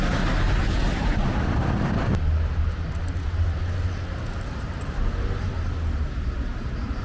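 Town road traffic, cars driving past, which cuts off suddenly about two seconds in. After that only a quieter low rumble is left.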